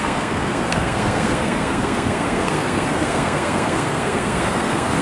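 Small mountain stream rushing steadily over rocks.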